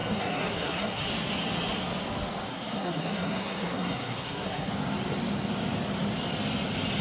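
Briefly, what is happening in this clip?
Steady low mechanical drone with a hum, of the ventilation plant in an enclosed station hall.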